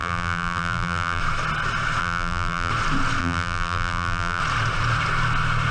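Small aluminium boat moving slowly under motor: a steady low motor hum with water washing along the hull.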